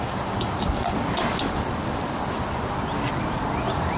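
Three light clicks in quick succession between half a second and one and a half seconds in, from the thin steel reed valve tapping against the compressor's valve plate as it is fitted by hand. Then near silence.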